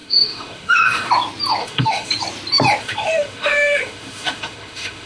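A string of short, high-pitched animal cries that slide in pitch, bunched in the first four seconds, with two sharp knocks among them.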